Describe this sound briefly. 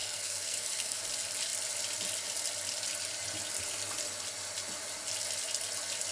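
Bathroom tap running steadily into the sink, an even rushing hiss throughout.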